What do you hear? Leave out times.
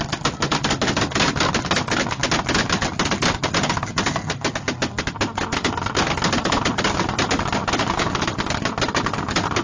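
Tuned car engine revved hard with its exhaust firing a rapid, continuous string of loud pops and bangs.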